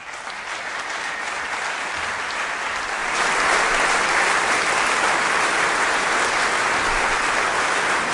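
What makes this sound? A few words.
audience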